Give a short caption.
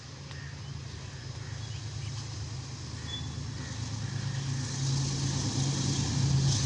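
Diesel locomotive of an approaching passenger train, its engine drone growing steadily louder as it nears.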